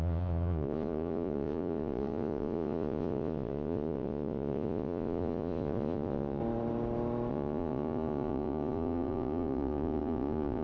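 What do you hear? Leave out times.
A 2019 Yamaha MT-09's inline-three engine running through an Akrapovic carbon full-system exhaust with no dB killer, under light throttle on the road.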